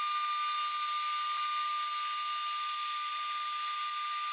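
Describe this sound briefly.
Metal lathe boring an aluminium workpiece: a steady high-pitched machine whine with cutting noise that comes and goes.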